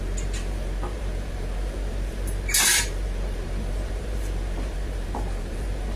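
Steady low room hum, with one short, loud swish of a garment and its sheer dupatta being handled about two and a half seconds in.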